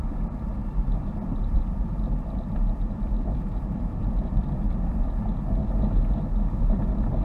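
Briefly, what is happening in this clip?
Car engine and tyre noise heard from inside the cabin while driving along a narrow road, a steady low rumble.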